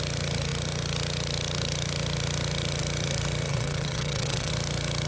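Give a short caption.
A two-stage snow blower's small gasoline engine runs steadily while the machine clears snow.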